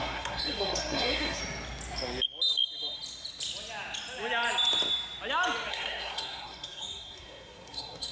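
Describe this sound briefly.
Basketball game in an echoing gym hall: the ball bouncing on the hardwood court, with players' and coaches' voices calling out across the court.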